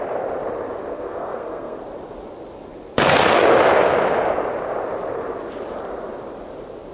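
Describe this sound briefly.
Five firecrackers exploding one after another at uneven intervals.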